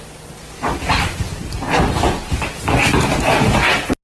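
A dog playing, a string of irregular short noises and scuffling that starts about a second in.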